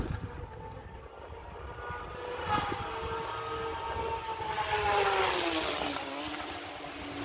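Straight-piped 2012 Honda CBR1000RR's inline-four at high revs on the track. Its note gets louder about four and a half seconds in, then drops in pitch as it goes past. There is a sharp crack about two and a half seconds in.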